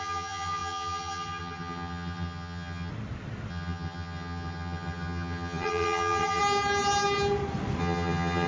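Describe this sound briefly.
A PNR 900 class diesel locomotive's horn sounds three single-note blasts.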